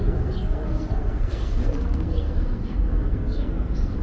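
Small birds chirping, a string of short, high, falling notes repeated every second or so, over a steady low background rumble.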